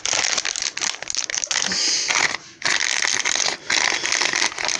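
Crinkling of a small packaging bag as it is handled and opened by hand: dense, irregular crackles with a couple of brief pauses.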